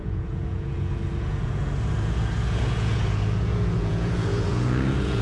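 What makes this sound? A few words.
motorcycle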